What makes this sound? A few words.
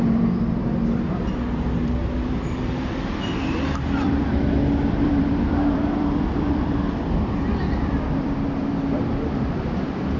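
traffic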